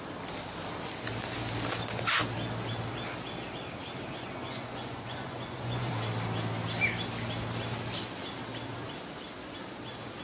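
Outdoor ambience: a low steady hum that comes and goes, a short cluster of sharp clicks about one and a half seconds in, and a few faint high chirps scattered through.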